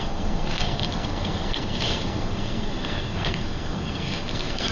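Dry fallen leaves rustling and crunching in a few scattered, irregular steps: deer walking through the leaf litter.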